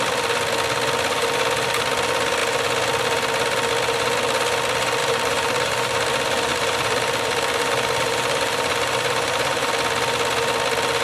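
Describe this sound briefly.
Film projector running: a steady mechanical whirr with a faint constant whine.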